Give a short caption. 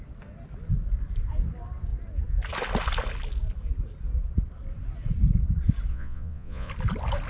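Hooked rainbow trout splashing and sloshing at the water's surface as it is reeled in toward the bank.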